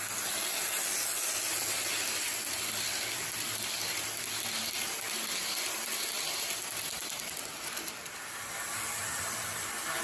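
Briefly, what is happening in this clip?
Model train running on its track: the wheels roll and click over the rail joints over a steady low hum.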